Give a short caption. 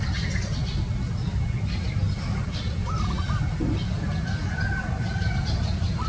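Birds calling.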